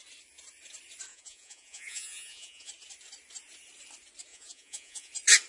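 Cormorant chicks in the nest making high, thin squeaky begging calls, with one short, louder sharp sound near the end.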